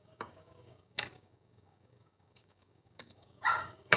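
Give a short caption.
Plastic screw caps being twisted off small paint jars and set down on a table.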